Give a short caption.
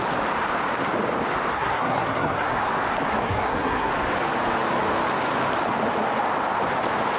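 Road traffic driving over a railroad level crossing: a steady noise of tyres and engines from passing cars and trucks.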